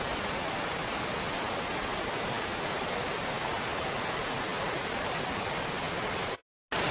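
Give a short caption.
Waterfall and mountain stream pouring over rocks, a steady rushing hiss.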